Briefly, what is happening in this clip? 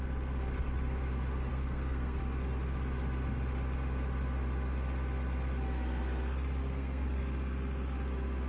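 Kubota L4701 tractor's diesel engine running at a steady speed as the tractor plows snow.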